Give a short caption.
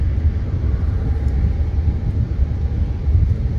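Thunder rumbling low and continuously.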